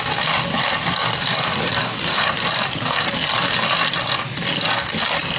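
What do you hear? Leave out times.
Peanuts and minced garlic being stir-fried in a nonstick frying pan, stirred with chopsticks: a dense, continuous clatter of peanuts rattling against the pan.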